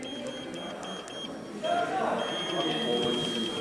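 Cybex treadmill console beeping as the speed-up button is pressed: a high single-pitched beep repeated in short bursts, then a longer near-continuous run of beeps in the last second and a half. Footfalls on the running belt tick faintly underneath.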